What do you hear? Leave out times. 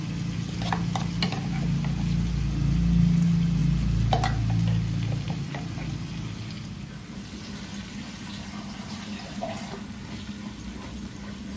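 Ground masala paste frying in oil in a metal kadai, sizzling as a spatula stirs and scrapes it through the onions, over a low steady hum.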